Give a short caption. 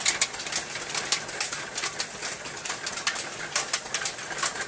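Belt-driven sugarcane crushing mill running: its iron gears and rollers clatter in a fast, steady rattle as cane stalks are fed in and crushed.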